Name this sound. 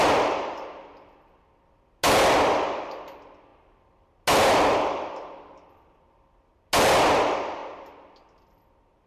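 pistol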